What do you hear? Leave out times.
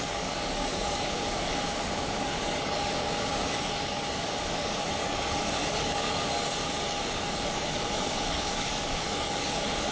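Steady jet aircraft noise on an airport apron.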